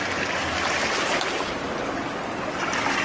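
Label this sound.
waves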